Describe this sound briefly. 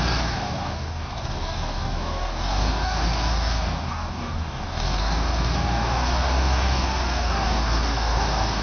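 John Deere 544B wheel loader's diesel engine working under load, revving up and falling back again and again as it pushes and lifts a van.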